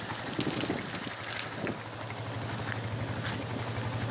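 An engine running steadily with a low pulsing hum that grows louder toward the end, with a few short sharp clicks over it.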